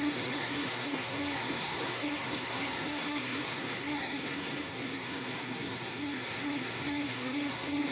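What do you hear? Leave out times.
Carpet-cleaning extraction wand and its machine's vacuum running steadily: a loud constant hum over a rushing hiss of suction, pulsing slightly as the wand is worked over the carpet.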